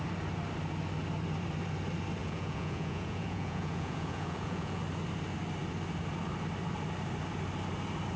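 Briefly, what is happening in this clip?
Steady drone of heavy machinery on an offshore platform, with a constant low hum.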